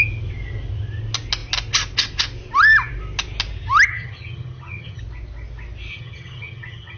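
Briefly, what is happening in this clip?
White-rumped shama giving its harsh, excited 'kretekan' calls: runs of sharp clicks and ticks mixed with short whistled notes.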